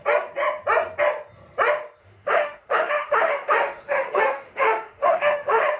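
Himalayan sheepdog barking repeatedly, a fast unbroken run of loud barks at about two to three a second.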